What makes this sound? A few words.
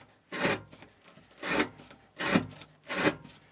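knife whittling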